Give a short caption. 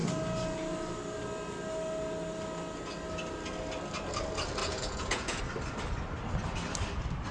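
Bicycle rolling through a reverberant concrete parking garage.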